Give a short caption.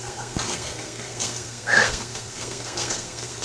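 Kittens shifting about in a mesh playpen: faint scattered rustling and soft patter.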